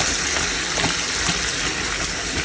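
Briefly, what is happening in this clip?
Tomato sauce and meatballs sizzling steadily in a hot enamelled cast-iron casserole, with a few sharp clicks of a utensil stirring against the pot.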